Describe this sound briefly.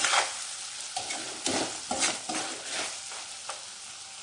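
A metal spoon stirring and scraping elephant-yam pickle in a metal kadai, over the sizzle of hot oil and freshly added vinegar.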